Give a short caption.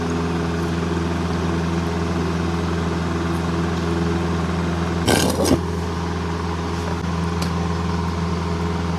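A steady low mechanical hum, like a motor running, that shifts in level a few times.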